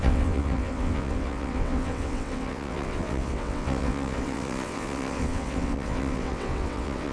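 A motor engine running with a steady hum over a low rumble.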